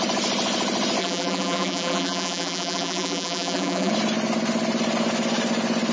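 Single-cylinder dompeng diesel engine running steadily, driving a table circular saw while its blade cuts along a wooden plank. The cutting noise over the engine drops away about three and a half seconds in, leaving the engine and the freely spinning blade running on with an even pulsing beat.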